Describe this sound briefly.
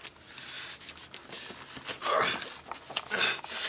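Small knife cutting and sawing at packing tape on a cardboard box: rough scraping and tearing in several uneven strokes.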